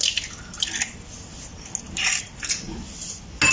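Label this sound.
ticking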